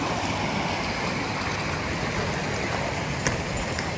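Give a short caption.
A stream's water rushing steadily.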